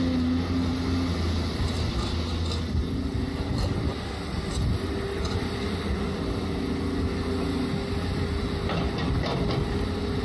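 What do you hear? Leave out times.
Caterpillar 320C hydraulic excavator's diesel engine running steadily under digging load, its note drifting slightly as the hydraulics work.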